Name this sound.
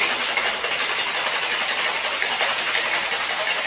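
cocktail shaker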